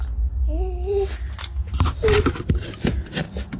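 A dog whining in a few short, wavering cries, one falling in pitch about two seconds in, with light clicks in between.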